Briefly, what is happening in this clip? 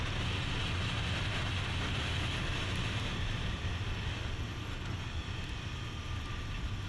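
Wind rushing over a camera on a sport motorcycle at highway speed, with the bike's engine running underneath as a steady low drone.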